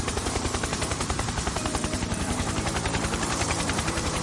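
Helicopter rotor beating in a rapid, even chop, the blades running steadily.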